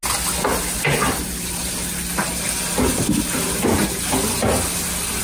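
Kitchen tap running into a basin while vegetables are rinsed, with a steady splashing hiss and several sharp knocks and clatters as the vegetables and basin are handled.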